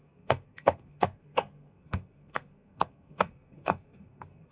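Bubbles of a large silicone pop it fidget toy being pushed in one after another by fingers, a sharp pop about three times a second at an uneven pace, some pops louder than others.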